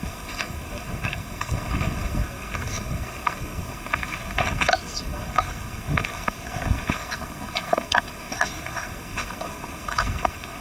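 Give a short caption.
Footsteps on a paved road over a low outdoor rumble.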